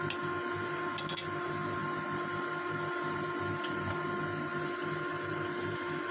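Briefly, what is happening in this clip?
Metal spatula scraping and clicking against a wok as fish steaks are turned in sauce. A few short clicks come in clusters. Under it runs a steady hum of a small motor holding several fixed tones.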